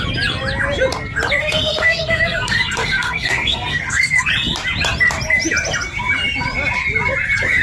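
Many caged white-rumped shamas (murai batu) singing at once: a dense chorus of overlapping whistled phrases, rapid trills and chattering calls, over a low background rumble.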